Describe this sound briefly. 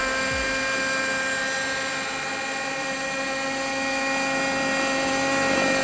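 Nitro RC helicopter's glow-fuel two-stroke engine running at a steady high-pitched whine as it flies low.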